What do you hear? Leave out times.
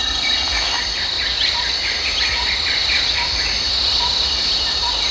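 Steady high-pitched drone of an insect chorus.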